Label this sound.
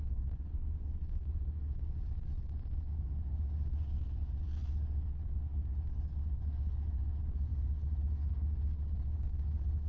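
diesel locomotive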